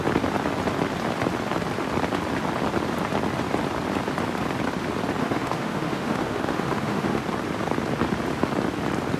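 Steady rain pattering on the leaves of a leaf-covered shelter and the surrounding foliage, a dense, even patter of drops.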